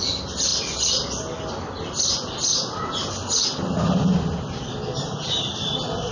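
House sparrows chirping: a run of short, high chirps repeated at irregular intervals, with a short low sound about four seconds in.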